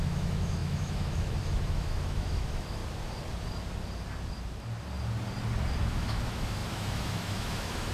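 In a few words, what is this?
wind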